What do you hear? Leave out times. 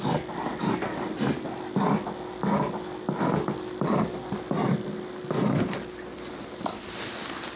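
Scissors snipping through a double layer of cotton batting.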